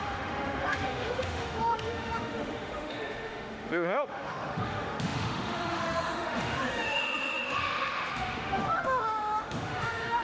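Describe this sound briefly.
Basketball bouncing on a hardwood gym floor during play, with voices calling and chattering in the echoing gym.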